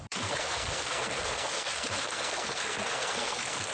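Water splashing steadily as a swimmer swims freestyle in a pool, the arm strokes and kicks churning the surface. The sound comes in abruptly a moment in.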